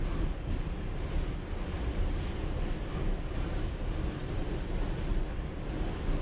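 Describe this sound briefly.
R46 subway car running along elevated track, heard from inside the car: steady low running noise of the wheels on the rails and the car's motors.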